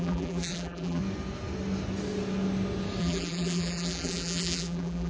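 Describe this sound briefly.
Comeng electric multiple-unit train moving slowly along the platform, its running gear and traction equipment giving a steady low hum.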